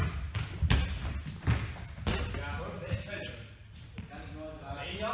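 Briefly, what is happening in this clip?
Foam dodgeballs thudding and bouncing on a sports-hall floor, with sharp knocks scattered throughout. Players' voices and shouts mix in, all echoing in the large hall.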